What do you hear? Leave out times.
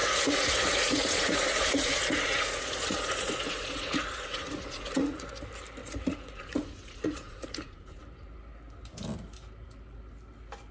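Chopped tomatoes, shallots and garlic sizzling in hot oil in an Instant Pot's stainless steel inner pot on sauté.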